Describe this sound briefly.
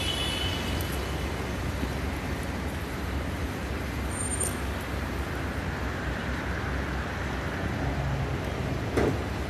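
City street traffic going by, with wind on the microphone as a steady low rumble.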